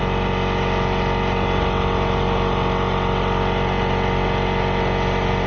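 Air compressor supplying an airbrush, its motor running steadily with an even, unchanging hum.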